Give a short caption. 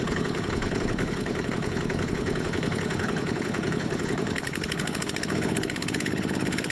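Kubota RT120 power tiller's single-cylinder diesel engine running under heavy load, hauling a loaded trailer through deep mud.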